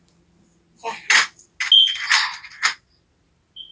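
Handling noise in several short rustling, clattering bursts, with a brief high beep about two seconds in and another near the end.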